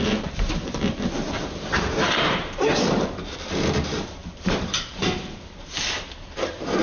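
Irregular scuffs and scrapes of climbing shoes and hands against a wooden training wall and its holds as a climber moves up it, the loudest about two seconds in.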